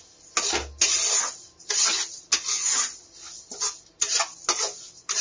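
Metal spatula scraping and stirring roasted semolina, sugar and dry fruits in ghee around a steel kadai for sooji halwa, in repeated rasping strokes about twice a second.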